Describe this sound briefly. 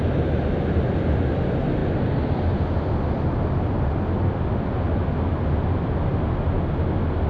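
Steady rush of water pouring over a river lock and dam.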